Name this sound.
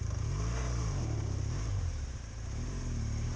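motorcycle engine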